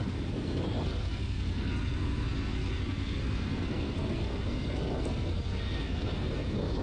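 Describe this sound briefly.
A Yamaha Ténéré 700's parallel-twin engine running steadily at low revs, a constant low rumble close to the microphone, as the bike rolls slowly over rough ground.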